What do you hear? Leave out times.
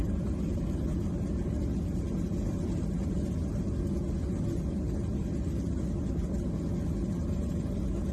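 Steady rumble of a jet airliner's engines and airframe heard from inside the cabin as the plane taxis.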